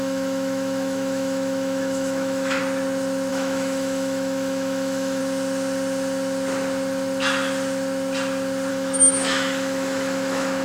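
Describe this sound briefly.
Steady machine hum from the structural load-testing rig, a low drone with a higher overtone held at one pitch. A few faint clicks or ticks come and go over it.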